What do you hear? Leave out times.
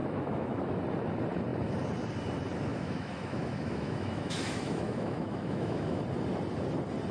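Steady loud noise of shipyard machinery.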